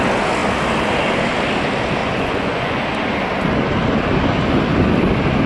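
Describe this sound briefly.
Boeing 777-300ER's GE90-115B jet engines running at taxi power.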